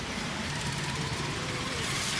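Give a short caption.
Steady road traffic running past.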